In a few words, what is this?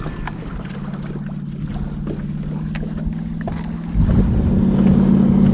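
trolling motor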